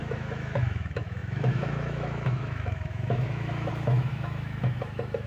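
An engine running steadily at idle, with scattered knocks and clatter over it.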